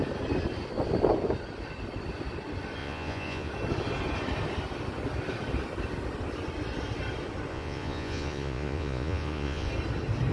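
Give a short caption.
Double-stack intermodal freight train rolling past a road crossing.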